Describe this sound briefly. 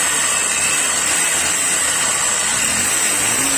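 Honda CB Shine's 125 cc single-cylinder four-stroke engine running and being revved again and again, with a knock that grows louder on the throttle and is milder at idle; the mechanic identifies it as connecting-rod noise.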